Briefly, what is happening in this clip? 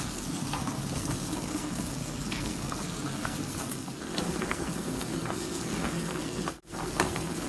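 Pot of chicken-feet soup at a steady rolling boil, a soft continuous bubbling with small pops.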